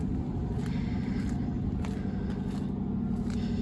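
Steady low drone of a running engine, unchanging throughout.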